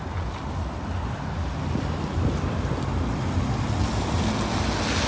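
Mazda MX-5 driving past on a wet road: its engine running under the hiss of tyres on wet tarmac, the hiss growing louder near the end.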